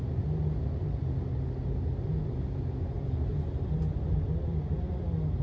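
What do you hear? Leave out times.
Steady low engine rumble heard from inside a moving vehicle, its pitch wavering slightly.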